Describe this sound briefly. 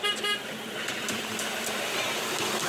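Miniature railway train running.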